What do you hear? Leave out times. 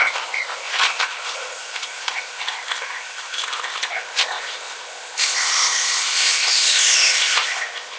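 A series of woodworking machines cutting wood in short edited clips: first a hollow-chisel mortiser plunging into a timber.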